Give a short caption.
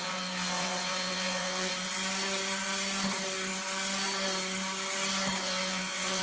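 DeWalt orbital sander running steadily on a wooden stair tread, a constant motor whine with the pad scrubbing the wood, to even out worn spots in the step. The pitch sags slightly a couple of times.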